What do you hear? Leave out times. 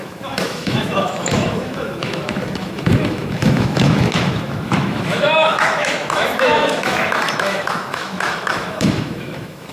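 Basketball game on a wooden gym floor: the ball bouncing and dribbling in frequent short thuds, with players' footsteps and voices calling out.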